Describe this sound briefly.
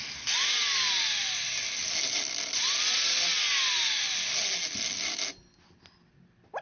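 Power tool run hard on the outer tie rod end nut.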